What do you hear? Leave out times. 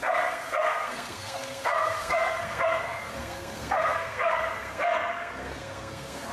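A dog barking over and over in short runs of two to four barks, with a steady hum underneath.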